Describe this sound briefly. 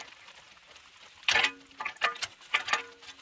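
Adjustable wrench clinking and knocking against an outdoor condenser fan blade's hub and motor shaft as the stuck blade is worked loose.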